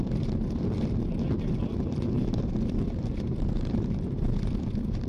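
A light single-engine propeller aircraft's engine and propeller running steadily as the plane rolls down the runway after touchdown, a loud, even low rumble mixed with wind noise on the microphone.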